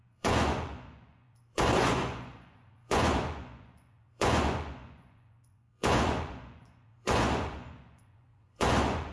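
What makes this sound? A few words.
pistol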